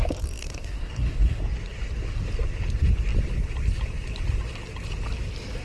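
Wind rumbling on a chest-mounted camera's microphone while a spinning reel is cranked, with a faint steady whir and a few light clicks.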